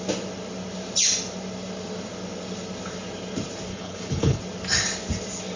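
A child's feet and hands thumping onto a hard floor as she lands a cartwheel, the loudest thump about four seconds in and a softer one just after. A brief high, falling squeak about half a second in, over a steady low hum.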